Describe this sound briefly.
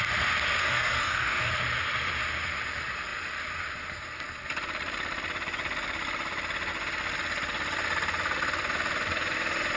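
Kart engine running on track, its pitch rising and falling as the driver accelerates and lifts through the corners, under a steady rushing noise from the onboard microphone.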